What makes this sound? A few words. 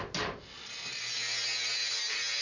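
hammer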